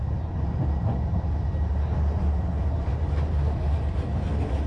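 Electric streetcar rolling along the street close by, a steady low rumble under the city noise.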